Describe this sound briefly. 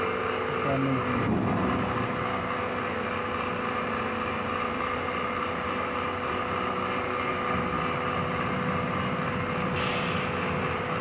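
Steady mechanical hum of a running plastic injection moulding machine.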